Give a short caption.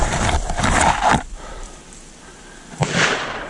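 Footsteps and snapping branches as someone pushes quickly through dry brush and fallen leaves.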